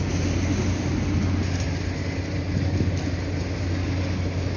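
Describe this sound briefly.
Harbour ambience: a steady low rumble under an even hiss of wind and water, from a passenger ferry and tugboat manoeuvring offshore.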